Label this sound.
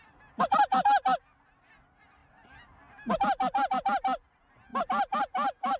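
goose call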